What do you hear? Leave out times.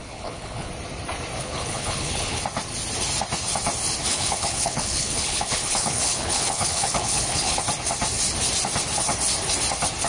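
Electric commuter train passing close at speed: a loud, steady rushing of wheels on rail, with the rapid clack of wheels running over rail joints.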